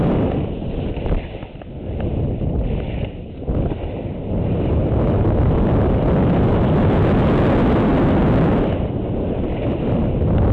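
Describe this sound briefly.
Strong wind buffeting the microphone during a fast downhill run through snow-covered forest.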